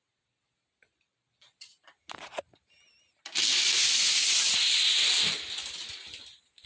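Six die-cast Hot Wheels cars rolling together down a six-lane orange plastic track: a loud rolling rattle that starts suddenly about three and a half seconds in, holds for about two seconds and then fades. A few light clicks come before it as the cars are set at the start, and a few knocks near the end.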